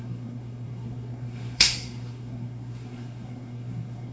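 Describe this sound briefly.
Expandable steel baton: three sharp metallic clacks over a steady room hum.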